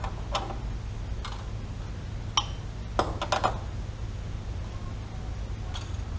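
Scattered sharp metallic clicks and clinks of hands and a wrench working the steel injector lines and their fittings loose on a first-gen Cummins 12-valve diesel, with the engine off, over a steady low hum.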